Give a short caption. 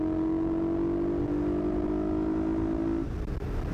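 Motorcycle engine running under steady acceleration.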